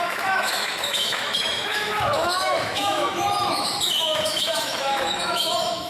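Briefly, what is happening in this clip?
Basketball game play in a gym: a ball bouncing on the hardwood court with repeated knocks, under the scattered calls of players and spectators in a large, reverberant hall.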